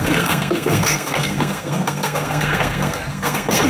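Steel engine hoist carrying a power hammer of about 1,000 pounds, rolled on its casters: a steady rattling rumble with small metal clanks, and one loud knock near the end.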